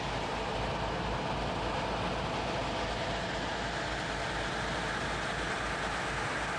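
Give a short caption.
PT boat's Packard 5M-2500 V12 gasoline engines running steadily under way at cruising speed, a constant roar, mixed with the rush of the wake and wind across the open deck.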